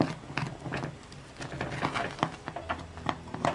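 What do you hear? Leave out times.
Silicone spatula stirring and scraping thick lemon custard cream around a stainless steel saucepan over the heat, with irregular sticky slaps and clicks as the cream thickens on the stove.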